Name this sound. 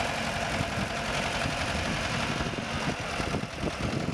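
truck engine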